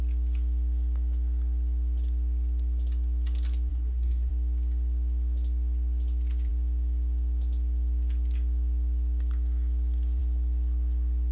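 Computer keyboard typing: keystrokes in short, irregular runs over a loud, steady low hum.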